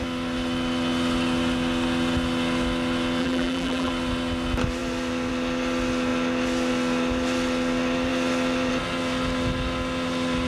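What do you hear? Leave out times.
Outboard motor running at a steady speed with the boat under way, a constant unchanging drone.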